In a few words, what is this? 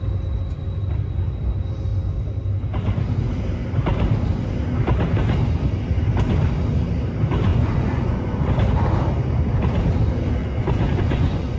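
freight train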